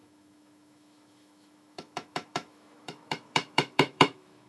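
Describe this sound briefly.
A small metal fret hammer tapping Sanko 214H fret wire into the slots of a rosewood guitar fingerboard.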